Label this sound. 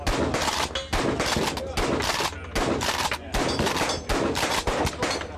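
shotgun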